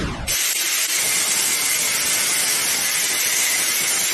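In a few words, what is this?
angle grinder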